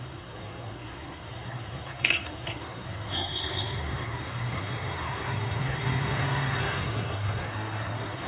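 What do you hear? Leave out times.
Eggs being broken into a kadai of mutton masala sizzling over a steady low hum.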